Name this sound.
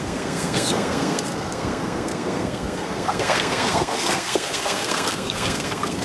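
surf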